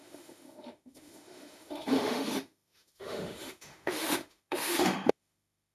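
Knife blade scraping chopped vegetables across a wooden cutting board and off into a metal bowl, in a run of separate strokes that grow louder, then cut off suddenly about a second before the end.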